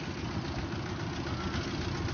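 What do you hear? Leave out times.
Small engine of a miniature railway locomotive running steadily with a fast, even chug, slowly growing louder as the passenger train approaches.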